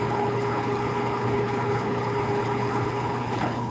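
Bulgarian metal lathe running steadily through a single-point threading pass, its motor and gearing giving a steady hum. Near the end the clutch is thrown and the spindle comes to a stop at the end of the pass, ready to be reversed.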